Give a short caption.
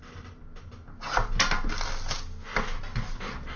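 Small trading-card boxes being handled and shifted in a plastic bin.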